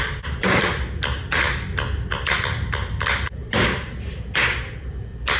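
Ping pong balls bouncing off a wooden wall and a concrete garage floor: a quick, irregular string of about fifteen sharp, light clicks.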